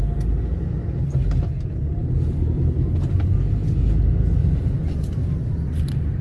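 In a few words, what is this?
road traffic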